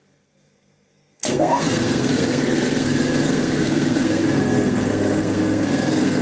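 Hydraulic test bench starting up and driving a rebuilt Bosch Rexroth two-section gear pump, its first section under test against pressure. The drive cuts in suddenly about one and a half seconds in with a short rising whine, then runs loud and steady.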